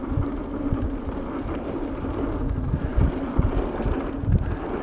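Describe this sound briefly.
Mountain bike riding fast down a dirt trail: tyres rolling with a steady hum, wind buffeting the microphone, and the frame and parts knocking and rattling over bumps, with a few louder jolts.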